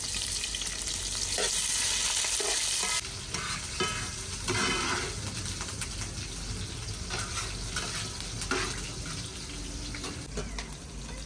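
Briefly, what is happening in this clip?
Food frying in hot oil in a pan and being stirred.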